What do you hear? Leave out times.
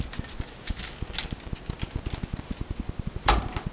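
A white PVC gate panel handled against a wooden frame, with soft plastic knocks and taps throughout.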